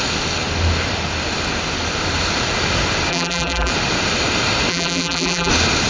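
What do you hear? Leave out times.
Mediterranean surf breaking and washing over shore rocks, a steady rush of churning water.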